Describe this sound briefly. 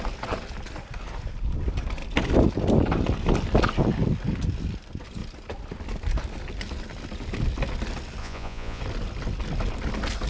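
Mountain bike ridden fast over a dirt and root singletrack: tyres rolling and the bike's frame and parts rattling, rising and falling in uneven surges, over a constant low rumble of wind on the microphone.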